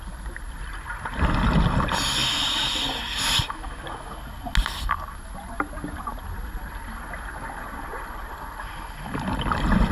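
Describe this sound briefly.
Scuba diver breathing underwater on an open-circuit regulator.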